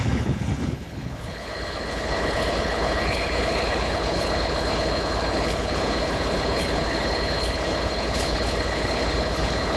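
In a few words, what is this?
diesel locomotive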